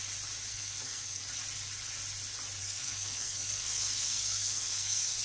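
Hot oil sizzling steadily in a frying pan around thin cornflour-coated chicken slices, growing a little louder about three and a half seconds in.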